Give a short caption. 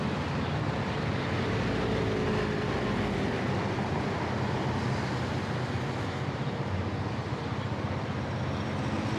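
City street traffic heard while riding a scooter through it: a steady mix of road noise and car and scooter engines.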